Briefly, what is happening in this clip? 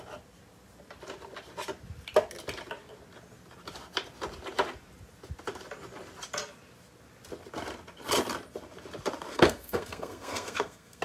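Plastic packaging being handled: a black plastic packing tray and its parts being taken apart, with scattered irregular clicks, knocks and rustles.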